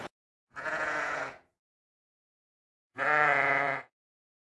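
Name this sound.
sheep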